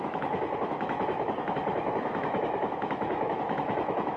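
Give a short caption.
Taiwan Railway Tze-Chiang limited express passing through the station at speed.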